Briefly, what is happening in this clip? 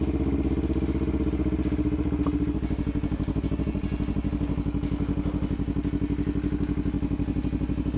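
Motorcycle engine running at low, steady revs while the bike rolls slowly over gravel, its firing pulses coming in a fast, even beat. The revs shift slightly a couple of times.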